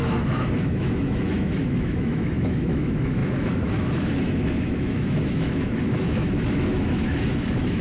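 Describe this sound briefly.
Container freight train passing close by at speed.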